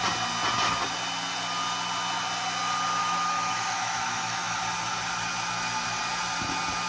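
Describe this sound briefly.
AtomStack A70 Max diode laser engraver running a small cutting job in plywood.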